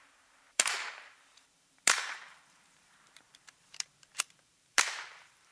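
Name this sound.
rifle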